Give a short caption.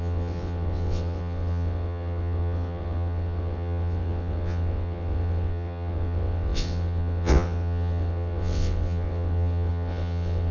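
Steady electrical hum under a few sharp clicks and taps from small tools and parts being handled during hand soldering.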